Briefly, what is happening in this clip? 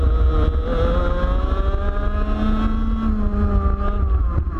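Onboard sound of a 125cc two-stroke TaG racing kart engine at race pace, its pitch climbing on the straights and dropping each time the driver lifts for a corner.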